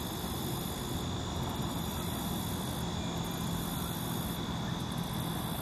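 Steady outdoor ambient noise by a pond: an even low hum with a thin, steady high-pitched tone over it, and no distinct events.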